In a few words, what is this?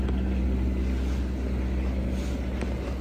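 hum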